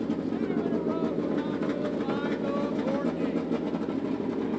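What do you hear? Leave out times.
Steady low drone of engines running at the dirt track, with voices talking over it.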